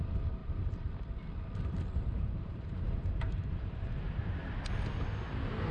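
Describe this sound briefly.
Wind buffeting the microphone of a camera riding along on a road bicycle, a constant low rumble.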